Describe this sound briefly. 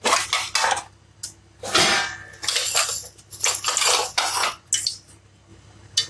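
Steel kitchen utensils clattering: irregular clinks and knocks of metal vessels and spoons.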